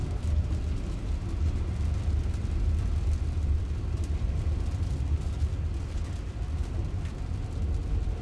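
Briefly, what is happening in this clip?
Cabin road noise in an electric Jaguar I-Pace driving on wet pavement: a steady low rumble of tyres over the rain-soaked road.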